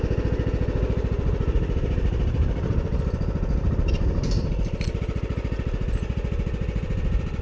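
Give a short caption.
John Deere D110 lawn tractor engine running, now that its no-crank, no-start fault has been fixed.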